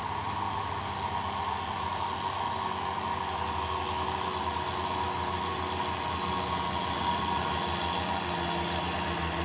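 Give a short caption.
Heavy diesel trucks passing close by, their engines running steadily.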